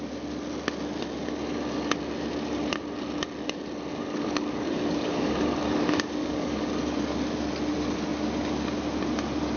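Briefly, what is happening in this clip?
Turbo-oven coffee roaster running, its fan giving a steady hum and rush of air that grows louder, while roasting coffee beans crack with scattered sharp pops that come more often as it goes on.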